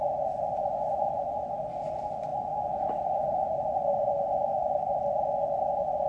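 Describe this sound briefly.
Receiver audio from a QRP Labs QMX+ transceiver being tuned up the 17-metre band: a steady hiss of band noise held to a narrow pitch range, with no clear signal standing out.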